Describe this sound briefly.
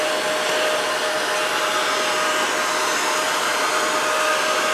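Electric heat gun blowing steadily with a fan whine.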